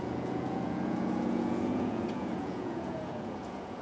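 Ride noise inside a moving TTC CLRV streetcar: a steady rumble of wheels on rail with a faint motor whine that drifts slightly in pitch, and one sharp click a little past halfway.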